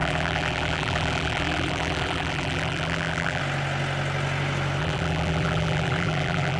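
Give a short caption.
Tractor's diesel engine running steadily.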